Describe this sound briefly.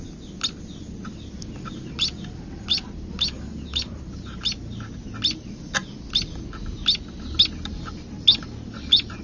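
Scaly-breasted munia fledgling chirping.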